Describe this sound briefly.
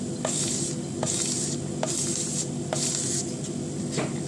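A steel folding-knife blade (Ganzo Firebird F759M, 440C) stroked along a newspaper-wrapped wooden block.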